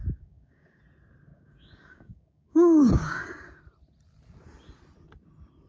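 A woman's voiced sigh about two and a half seconds in: one short, breathy exhale whose pitch falls steeply, the loudest thing here. Around it there is only faint outdoor quiet.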